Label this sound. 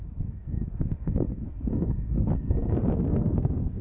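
wind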